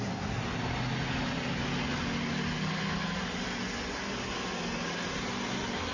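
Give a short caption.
Lifted diesel mega truck's engine revving hard under load: its pitch swoops up, climbs and holds high.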